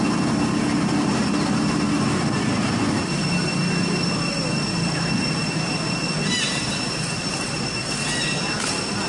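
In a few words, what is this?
vehicle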